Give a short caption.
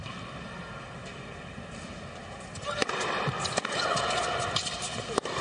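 Indoor tennis match sound: a low crowd murmur between points.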